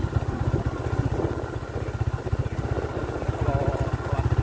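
Motorcycle engine running at low speed while the bike is ridden slowly over a grassy, overgrown track, a little louder again near the end.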